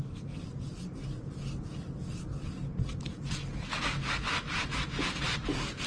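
Stain being worked into a wooden board: faint brush strokes at first, then a paper towel rubbed back and forth over the wood from about four seconds in, louder, in a quick scrubbing rhythm of about three strokes a second.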